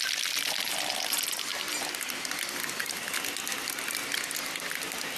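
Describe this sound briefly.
A group of players clapping their hands.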